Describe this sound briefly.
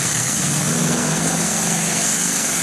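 Light modified pulling tractor's radial aircraft engine running flat out under load as it drags the weight-transfer sled down the track. The engine note holds steady and loud, with a strong hiss on top.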